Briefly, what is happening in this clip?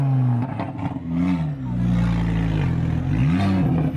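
A Mk2 Ford Focus ST's turbocharged five-cylinder engine revving up and down repeatedly as the car pulls away.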